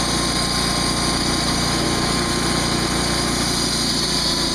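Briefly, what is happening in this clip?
Engine of a TimberGriz portable band sawmill running steadily under load as its band blade cuts through a red cedar cant.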